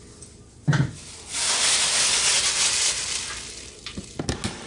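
Hot grease sizzling in the frying pot, with a burst of sizzling that follows a sharp knock about a second in and then fades, and two quick clicks near the end.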